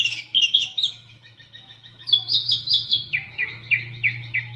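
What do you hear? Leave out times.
Long-tailed shrike (cendet) singing a loud, harsh, rapid trilled chatter in long phrases broken by short pauses.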